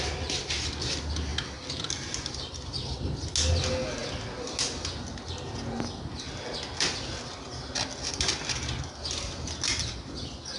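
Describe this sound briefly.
Handling noise from wall light-switch mechanisms and their wires being worked in a wall box.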